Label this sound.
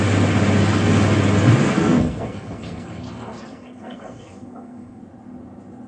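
washing machine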